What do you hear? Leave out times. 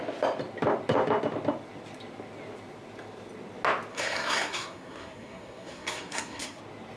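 Metal food tin clinking and knocking against a ceramic mug and the countertop while pineapple juice is poured from the tin into the mug. The sharp clicks come in several clusters.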